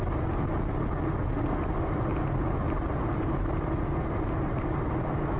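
Loud, steady road and engine rumble of a moving vehicle, starting abruptly.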